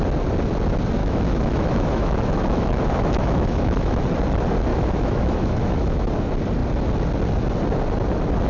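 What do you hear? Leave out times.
Steady wind rush and road noise from a motorcycle riding at speed, heard through a helmet-mounted camera's microphone.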